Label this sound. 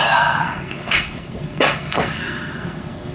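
breathing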